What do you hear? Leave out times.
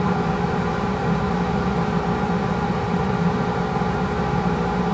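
Steady machine hum with an even hiss and several unwavering tones, not changing in level or pitch.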